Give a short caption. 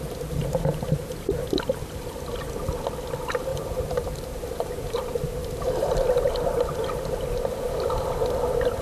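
Muffled underwater sound heard through an action camera's waterproof housing.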